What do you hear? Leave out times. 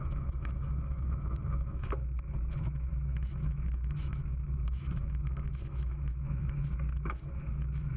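Mountain bike rolling fast over a dirt forest trail, heard through a bike-mounted camera: a steady low rumble of tyre and ride vibration with frequent sharp knocks and rattles as the bike jolts over bumps.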